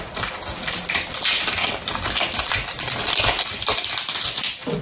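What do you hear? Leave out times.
Foil wrapper of a Pokémon booster pack being torn open and crinkled in the hands.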